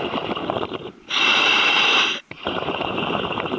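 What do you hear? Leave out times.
A diver breathing through a demand regulator, heard over the diving communications line.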